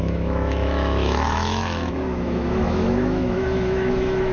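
Can-Am Maverick X3's turbocharged three-cylinder engine heard from the driver's seat, revving up and down for the first couple of seconds, then holding a steady speed with an even tone.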